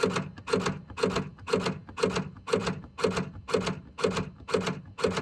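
Tesla Model 3/Model Y frunk latch mechanism being worked by hand through its release lever, clicking open and shut in a steady rhythm of paired clicks about twice a second. The latch has just been cleaned and lightly greased and is moving freely.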